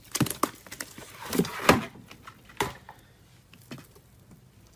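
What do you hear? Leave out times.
Hands pressing and kneading thick white slime: a dense run of small clicks and crackling pops from air pockets in the slime, over a low steady hum.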